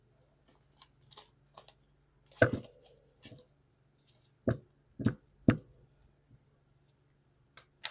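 Tarot cards being handled and shuffled in the hands: scattered soft clicks and card-edge taps, with about four sharper taps between about two and a half and five and a half seconds in.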